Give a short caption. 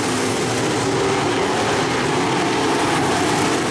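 A pack of dirt-track modified race cars running at racing speed, their V8 engines overlapping in a steady, loud drone. The engine pitches waver up and down as the cars accelerate and lift around the oval.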